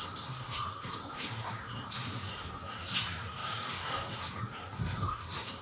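Water from a garden hose running and splashing against a metal window grille and tiled floor, with irregular spattering.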